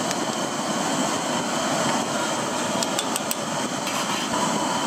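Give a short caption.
Steady kitchen noise from a street-food stall's cooking area.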